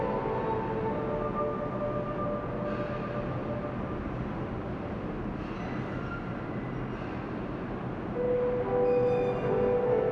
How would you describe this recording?
Hyundai Department Store, VIP lounge, an announcement for employees. 현대백화점 VIP라운지, 직원 안내방송